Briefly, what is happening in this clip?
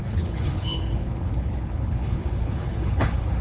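Moving city bus heard from inside the cabin.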